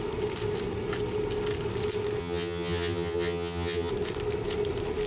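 Scissors cutting through a plastic food packet: a string of irregular small snips and crinkles of the plastic, over a steady low hum.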